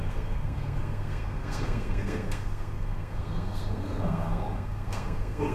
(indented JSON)
{
  "title": "koishikawa korakuen gardens, tokyo - enjoying afterwards",
  "date": "2013-11-13 17:05:00",
  "description": "wooden restaurant atmosphere with a kimono dressed lady",
  "latitude": "35.71",
  "longitude": "139.75",
  "altitude": "21",
  "timezone": "Asia/Tokyo"
}